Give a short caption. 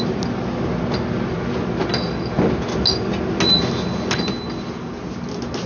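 A handful of light clicks and clinks over faint room noise.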